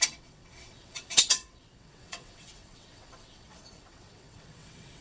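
Sharp metallic clinks and taps of a hand tool against the sheet metal and fittings of a Briggs & Stratton small engine. There is a quick cluster of them in the first two seconds, loudest about one and a half seconds in, and one more soon after.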